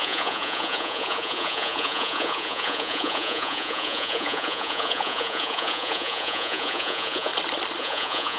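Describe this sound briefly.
Shallow stream water trickling and running steadily over stones.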